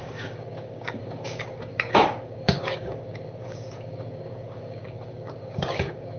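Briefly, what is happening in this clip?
Eating at a table: a spoon clinking against dishes in scattered taps, with chewing, over a steady low hum.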